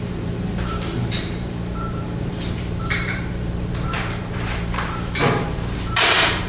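Operating-room patient monitor beeping about once a second, the pulse tone of the heart-rate monitor, over a steady electrical hum. Metal surgical instruments clink now and then, and a short loud rush of noise comes near the end.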